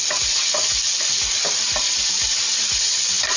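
Sliced onions frying in butter and oil in a pot, a steady sizzle, with scattered clicks and taps of stirring, the sharpest near the end.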